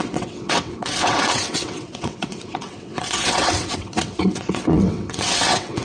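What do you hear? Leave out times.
Paper tearing and crinkling as a dull pocket-knife blade is pushed through a sheet, in several rough bursts rather than a clean slicing hiss.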